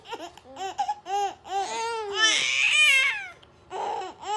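Two babies laughing at each other in a run of short, high-pitched giggles that build to the loudest laughing about two and a half to three seconds in, then a short pause and two more brief laughs near the end.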